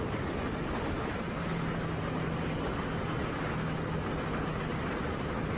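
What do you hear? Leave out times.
Ducati Scrambler Sixty2's 399 cc air-cooled V-twin running at a steady cruise, a new engine being run in, under heavy wind rush and road noise on the rider's helmet microphone.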